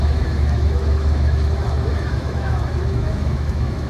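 Open-air crowd ambience: a steady low rumble with faint distant voices.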